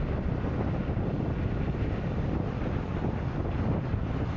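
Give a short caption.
Motorcycle riding along a road, its engine running under a heavy rumble of wind on the microphone.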